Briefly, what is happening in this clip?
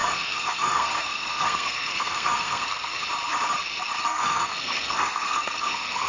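Strong wind blowing across the microphone and water rushing and splashing along the hull of a small Sunfish sailboat running fast in storm winds: a loud, steady rushing hiss.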